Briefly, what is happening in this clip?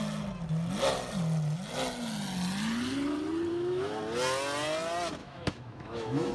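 Lamborghini Aventador SVJ's 6.5-litre V12 through an aftermarket Ryft exhaust, idling loudly with repeated short throttle blips.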